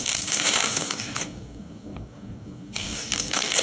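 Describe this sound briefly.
A KitKat bar's plastic wrapper being torn open and crinkled by hand.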